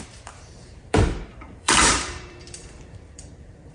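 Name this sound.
drill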